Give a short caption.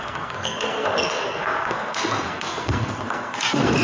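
Table tennis balls clicking sharply off the bats and bouncing on the tables in quick rallies, over a constant murmur of voices in the hall.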